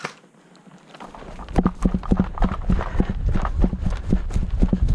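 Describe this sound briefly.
A handful of sharp snaps of airsoft gunfire, irregularly spaced.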